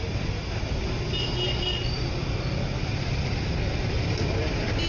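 Oil bubbling and sizzling around a spiral-cut potato on a stick in a steel deep-fry tray, over a steady low rumble.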